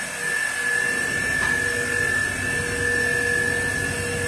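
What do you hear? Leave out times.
MJ1300-X5 multi-blade rip saw running steadily, its gang of saw blades giving a steady high-pitched whine over the machine's drone while a board is fed through to be cut into grooves.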